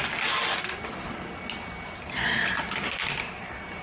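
Snack packets and wrappers being handled and rummaged through: crinkling and light clicks in two short spells, each under a second.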